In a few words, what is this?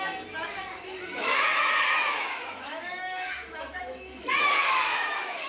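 children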